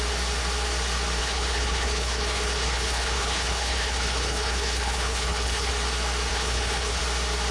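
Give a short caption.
Kohler 24RCL propane standby generator running steadily, its water-cooled GM four-cylinder engine held at a constant 1800 RPM: an even, low engine hum with no change in pitch.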